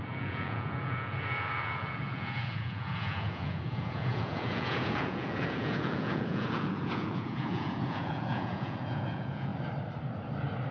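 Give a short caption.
Jet airliner engines passing close by.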